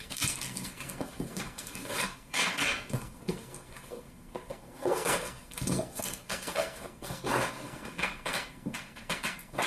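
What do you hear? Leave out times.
Hands handling a hockey card box: sliding it out of its cardboard sleeve and opening it, with irregular rustles, scrapes and small knocks.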